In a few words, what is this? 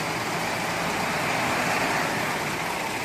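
bus engine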